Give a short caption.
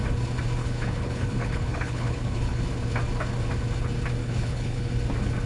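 Commercial coin-op tumble dryer running: a steady low hum with a faint higher tone above it and scattered light ticks.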